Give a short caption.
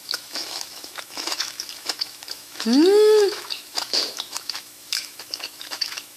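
Close-up sounds of a person chewing a mouthful of salmon with whole-grain mustard: soft wet mouth clicks and smacks.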